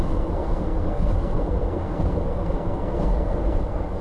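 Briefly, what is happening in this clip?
Running sound of a JR Hokkaido KiHa 40 1700-series diesel railcar under way: a steady low drone from the diesel engine and the running gear, with occasional faint clicks of the wheels over rail joints.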